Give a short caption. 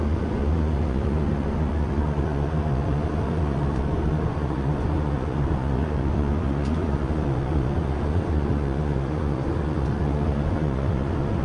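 Steady low drone of an Airbus A320 cabin in flight heard from the lavatory.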